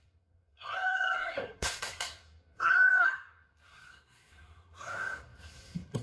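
A woman's excited high-pitched squeals: a shriek about half a second in and another about two and a half seconds in, each rising and falling in pitch. Between them comes a quick run of sharp hand claps.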